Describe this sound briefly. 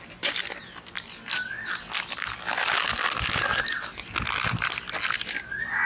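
Plastic flour packet crinkling as it is squeezed and shaken to pour gram flour into a steel bowl, in uneven bursts of rustling.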